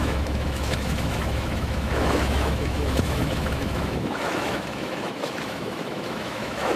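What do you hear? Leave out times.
Wind buffeting the microphone over choppy waves and water splashing around a boat.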